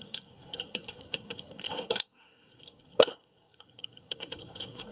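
Ratchet wrench clicking as the bolts of a scooter engine's cam chain tensioner are worked loose: a run of quick, irregular ticks, a short pause, one loud sharp click about three seconds in, then more ticking.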